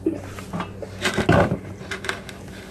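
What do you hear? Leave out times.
A metal fork clinking and tapping against a plate a handful of times, scattered and irregular.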